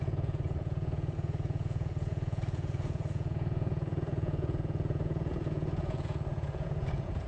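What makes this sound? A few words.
engine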